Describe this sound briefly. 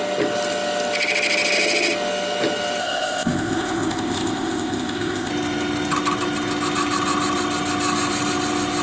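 CNC lathe boring out the bore of a cast-iron Holset HX35 turbine housing with a boring bar under coolant. The spindle gives a steady whine.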